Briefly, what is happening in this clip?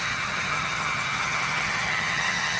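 Ford 6.0L Power Stroke V8 turbodiesel with a Garrett VGT turbo, running through a 4-inch straight-pipe exhaust. The turbo's high whine is plain over the diesel's low rumble.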